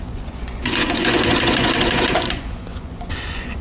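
Sewing machine running in a short burst, stitching through layers of striped upholstery fabric, starting about a second in and stopping about a second later.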